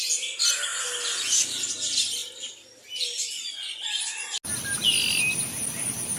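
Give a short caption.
A room of caged canaries and finches chirping and twittering, many short overlapping calls at once.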